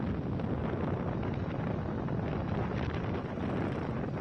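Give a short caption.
Wind rushing over the microphone of a moving motorcycle, a loud, steady roar, with the motorcycle's running mixed into it.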